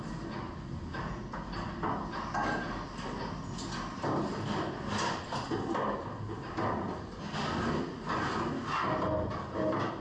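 Irregular knocks and clanks of tools and steel being handled down in a steel boat's bilge.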